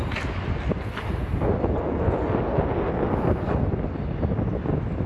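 Wind buffeting the camera's microphone: a continuous, uneven rumble.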